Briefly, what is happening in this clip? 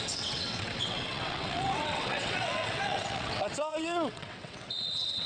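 Basketball game in a large gym: a ball bouncing on the hardwood court, a few short high sneaker squeaks, and many voices from players and spectators, all echoing in the hall.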